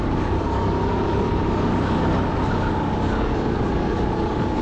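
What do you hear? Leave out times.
Sodi SR5 rental go-kart engine heard onboard at racing speed, its pitch rising and falling again and again as the kart lifts off and accelerates through the corners.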